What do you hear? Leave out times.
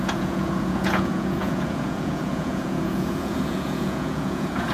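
JCB 3DX backhoe loader's diesel engine running steadily under digging load as the backhoe arm works. Scattered knocks and clatter come from the bucket digging into earth and stones.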